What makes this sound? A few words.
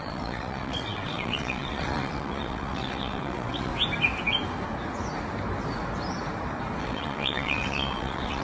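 bird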